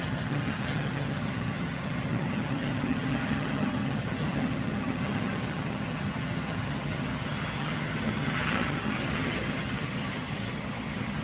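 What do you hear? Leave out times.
Intermodal freight train cars, double-stack container well cars and trailer cars, rolling past: a steady rumble and clatter of steel wheels on the rails.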